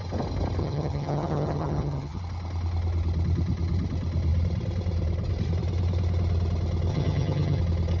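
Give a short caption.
A boat's engine running steadily under way: a loud, low, even drone with a fast regular pulse.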